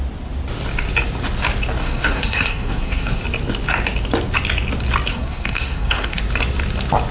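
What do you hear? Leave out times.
Close-miked chewing and wet mouth sounds of someone eating abalone porridge, a dense run of small clicks and smacks.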